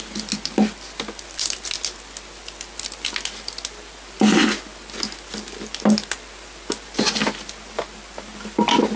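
Handling noise: irregular rustles, crinkles and small clicks as hands move a thick insulated cable and a plastic-wrapped toroidal transformer on a tabletop.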